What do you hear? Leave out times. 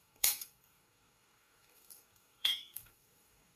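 Metal spoon stirring flour and water into a batter in a stainless steel bowl.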